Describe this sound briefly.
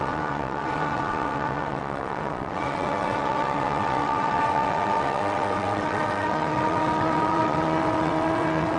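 Porsche race car's engine at full throttle, heard onboard, its note climbing steadily.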